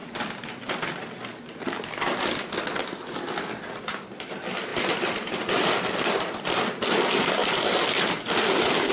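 Rustling and crinkling handling noise with scattered small clicks, from the camera being moved about and rubbing against cloth close to its microphone.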